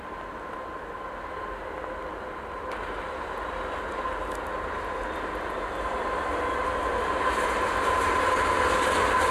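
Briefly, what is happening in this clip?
A diesel freight train.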